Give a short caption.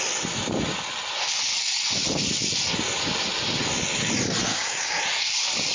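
Handheld gas torch flame hissing as it heats the radiator tank's soldered mounting bracket, swelling and fading as the flame is moved.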